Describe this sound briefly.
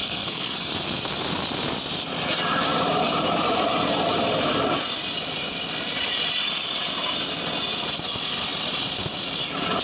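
Homemade circular saw bench ripping a rain-tree (trembesi) plank lengthwise. The spinning blade cuts through the wood continuously, and the tone of the cut shifts a few times as the load changes.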